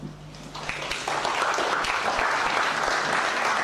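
Audience applauding, starting up about a second in and holding steady.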